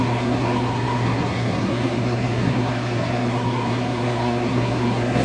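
Steady background hiss with a low electrical hum and no distinct events, broken by a brief click near the end.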